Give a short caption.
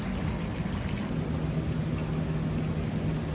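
Lor mee gravy cooking in a large steel stockpot: liquid bubbling and being poured in, over a steady low hum.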